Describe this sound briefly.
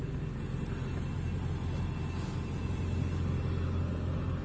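Steady low engine drone of vehicles crawling along a road: a tractor towing a slurry tanker, heard from the vehicle following close behind it.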